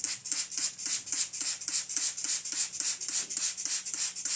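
Hand-pumped spray bottle spritzing water onto a chocolate sponge layer to moisten it, in quick repeated hissing squirts of about four a second.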